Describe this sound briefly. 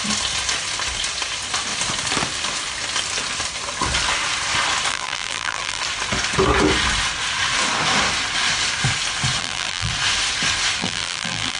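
Blended chilli and garlic sizzling in a frying pan while a spatula scrapes and taps against the pan; minced pork is tipped into the hot pan and stirred in.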